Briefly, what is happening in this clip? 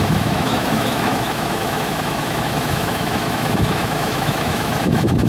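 Vacuum tanker truck's engine running steadily while its raised tank is emptied.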